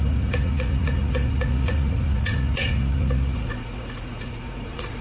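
Pin-tumbler lock cylinder being picked: light metallic clicks of a hook pick working the pins, several a second, with two sharper clicks about two and a half seconds in, then quieter.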